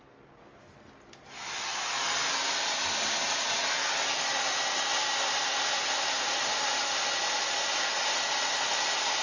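Handheld hair dryer switched on about one and a half seconds in, coming up to full speed within half a second, then blowing steadily. It is aimed at a wet watercolour painting to speed its drying.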